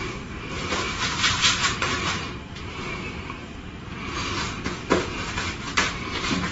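Silvertip badger shaving brush worked against shaving soap and then over the face, a faint scratchy swishing in spells, with a couple of light clicks about four and a half and five and a half seconds in.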